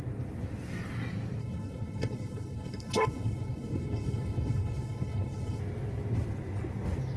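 Car horn honking: a short beep about two and a half seconds in and a louder honk lasting about half a second near the end, over the steady low rumble of a car driving.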